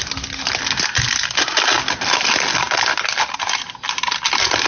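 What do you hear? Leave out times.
Foil wrapper of a 1991 Upper Deck football card pack crinkling and tearing as it is ripped open by hand.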